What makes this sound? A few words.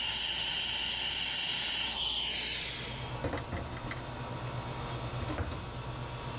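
brazing torch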